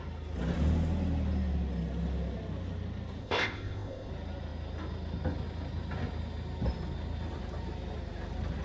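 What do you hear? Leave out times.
HELI forklift working at a large plywood crate.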